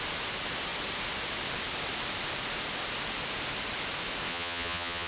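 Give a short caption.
Steady pure sine-wave test tone at 11,863 Hz, a single high-pitched whistle that holds unchanged in pitch and loudness, played as a speaker test and speaker-cleaning tone.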